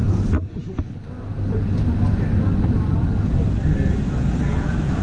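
A steady low hum with faint voices in the background, dipping briefly after a click about half a second in.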